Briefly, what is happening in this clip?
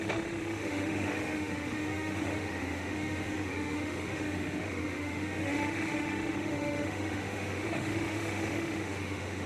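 Komatsu PC200 hydraulic excavator's diesel engine running steadily as it digs and loads earth, its note wavering slightly with the work.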